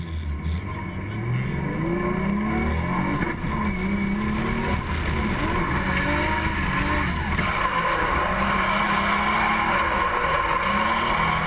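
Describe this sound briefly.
Drift car's engine, heard from a camera mounted on the car's body, revving up and down again and again as it builds speed and drifts.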